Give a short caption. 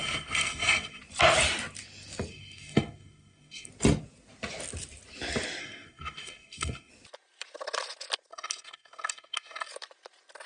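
A large kitchen knife cutting through a raw beef joint on a chopping board: quick sawing strokes through the meat.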